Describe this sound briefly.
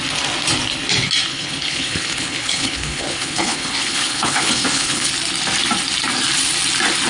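Raw mango strips frying in hot tempering oil in a pan: a steady sizzle while a spoon stirs them, scraping and knocking against the pan now and then.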